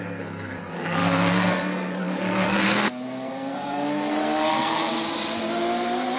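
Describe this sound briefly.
Race car engines accelerating out of a corner, each note climbing in pitch through the gears, in several passes one after another.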